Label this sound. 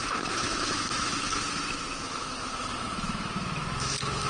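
boat motor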